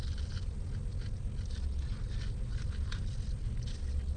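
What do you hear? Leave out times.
Crunching bites and chewing of crisp-skinned spicy fried chicken.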